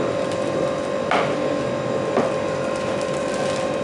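Hands squishing and rubbing spice marinade into raw chicken pieces in a plastic tub, with two sharp knocks about a second apart, over a steady background hum.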